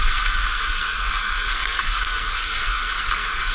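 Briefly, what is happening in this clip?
Muffled, steady rush of a small waterfall running down a rock gully, heard through a waterproof GoPro housing, with a few light, sharp clicks scattered through.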